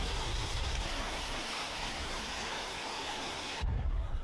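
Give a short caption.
Water cascading down a large sloped fountain, a steady rushing hiss, with wind buffeting the microphone.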